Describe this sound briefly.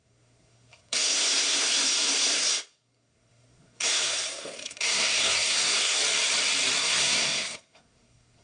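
Scattered light clicks and knocks of parts being handled.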